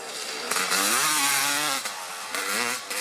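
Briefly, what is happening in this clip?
Motocross dirt bike engines accelerating hard in several short clips: the engine pitch climbs and drops again and again through the gear changes, each clip cut off abruptly by the next.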